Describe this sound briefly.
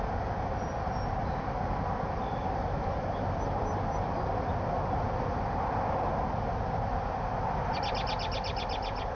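Honey bees buzzing around an open hive: a steady, dense drone over a low rumble.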